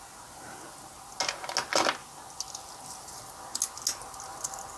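Light clicks and clinks from metal watches being handled, in two short clusters: three about one and a half to two seconds in, and two around four seconds in.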